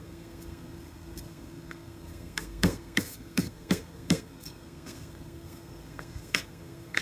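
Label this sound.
cat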